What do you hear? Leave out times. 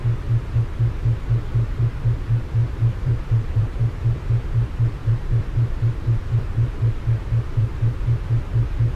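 Brainwave-entrainment 'beat' track.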